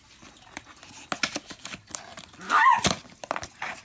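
Cardboard packaging being handled: scattered knocks, taps and scrapes of the box and its inner cardboard insert. About three seconds in there is a short wavering pitched sound, the loudest moment, followed at once by a dull thunk.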